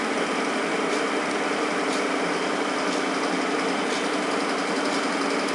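Steady low background hum with no speech, even and unchanging, with a few faint ticks.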